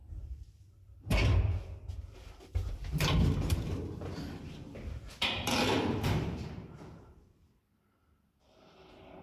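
Lift doors on arrival of a Zremb passenger lift: a loud metallic bang about one and a half seconds in as the doors open, then knocks and rattling as the manual swing landing door is unlatched and pushed open. The sounds die away a little before the end.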